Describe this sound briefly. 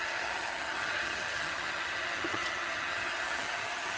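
Car's ventilation blower fan running, a steady rush of air inside the cabin with a faint hum under it.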